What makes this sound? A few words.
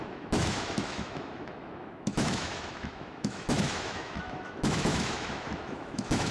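firework cake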